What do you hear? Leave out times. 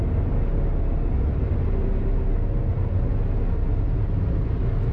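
Car ferry under way: a steady low drone from its engines, mixed with wind and water rushing past the open deck.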